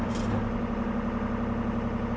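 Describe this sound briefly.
Ford 550 backhoe's diesel engine running steadily at working speed as the machine operates.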